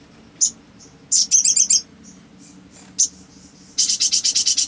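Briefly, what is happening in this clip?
Olive-backed sunbird singing.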